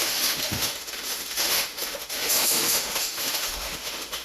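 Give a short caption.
Packaging being handled and opened: irregular rustling and crinkling as a parcel is unwrapped.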